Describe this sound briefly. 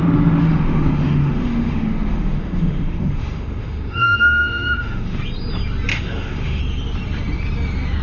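Cummins ISBe four-cylinder diesel of a midibus running under way, its radiator fan engaged throughout: the fan is on because these engines were known to run hot.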